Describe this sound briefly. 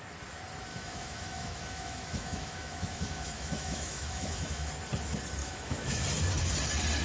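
Old Kagoshima City Tram 600-series streetcar (car 612) approaching and passing close.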